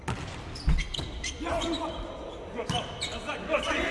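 Volleyball being struck during a rally: sharp slaps of hands on the ball, a jump serve just after the start, a pass about a second in, and further hits near three seconds and just before the end, with players' shouts in between in a reverberant arena.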